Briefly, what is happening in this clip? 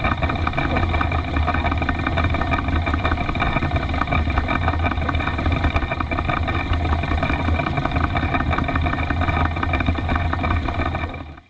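Ride-on miniature live-steam model of an Isle of Man locomotive running along its track, heard from close by: a loud, steady rumble with a constant hum.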